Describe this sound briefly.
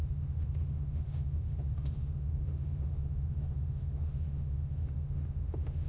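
A steady low rumble, with a few faint clicks and taps of hand tools at the water pump pulley.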